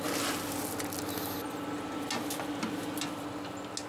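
Wood pellets being filled into a perforated metal smoke tube: scattered light ticks and taps, over a steady low hum.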